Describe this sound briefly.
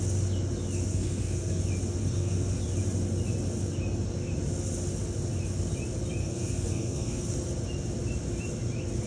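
Steady background ambience: a continuous high hiss over a low hum.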